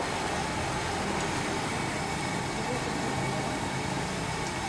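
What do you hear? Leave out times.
Pa thong ko dough sticks deep-frying in a wide wok of hot oil, a steady sizzle, with people's voices in the background.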